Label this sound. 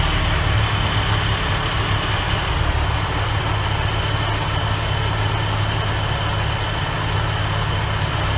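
crane engine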